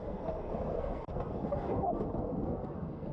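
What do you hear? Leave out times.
Wind buffeting the microphone over the wash of shallow surf on a sandy beach, a steady rushing noise.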